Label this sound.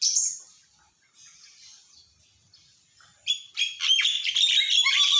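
lory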